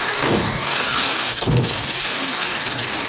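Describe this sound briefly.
Small electric motors and gears of toy radio-controlled trucks whining as they drive, the pitch rising and falling as they speed up and slow down.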